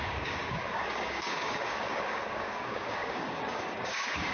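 Ice hockey game play: sharp cracks of stick and puck, one about one and a half seconds in and a louder one near the end, over the steady noise of the rink.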